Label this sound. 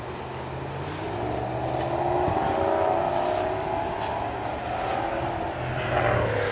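engine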